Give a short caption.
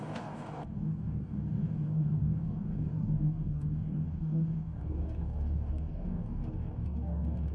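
Sky capsule rail car running along its elevated track, heard from inside the cabin: a steady low rumble and hum.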